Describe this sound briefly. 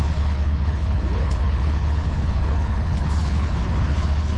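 BNSF diesel-electric locomotives of a freight train approaching and passing close by, their engines a loud, steady low rumble.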